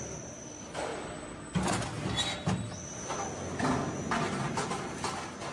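Metal wall-cladding roll forming machine running: a steady mechanical drone with a thin high whine, and irregular sharp metallic clanks as the steel sheet feeds through the roller stations.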